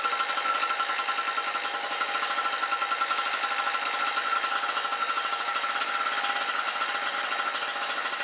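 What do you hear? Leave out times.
A small 63 cc two-stroke generator running steadily.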